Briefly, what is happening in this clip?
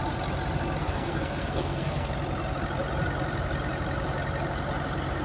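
Fiat 640 tractor's diesel engine running steadily while driving a threshing machine, the engine and thresher drum making a continuous mechanical din.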